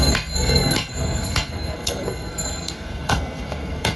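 A butcher's knife striking a wooden chopping block as goat meat is cut: about five sharp knocks at uneven intervals, with a few fainter taps between them, over a steady low background rumble.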